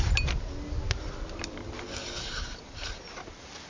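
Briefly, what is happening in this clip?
Hand-cranked eggbeater drill spinning a pithy elder spindle into a wooden hearth board for a friction fire, the spindle tip grinding on the wood with a steady rasping.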